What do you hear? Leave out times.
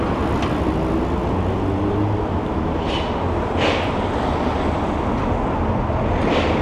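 Road traffic on a busy city street: engines running steadily and cars passing close by.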